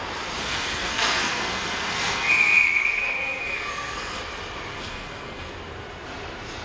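Ice hockey referee's whistle blown once, a shrill steady blast about two and a half seconds in that stops play, after a couple of sharp knocks of sticks and puck; a steady hum of rink noise sits beneath.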